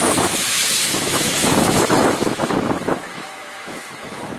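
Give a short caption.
Small superheated 0-4-0T tank steam locomotive working slowly away, with spaced exhaust chuffs.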